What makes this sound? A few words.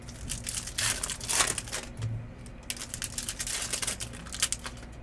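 card pack wrapper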